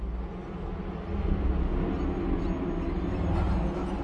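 A deep, steady rumble that swells over the first couple of seconds.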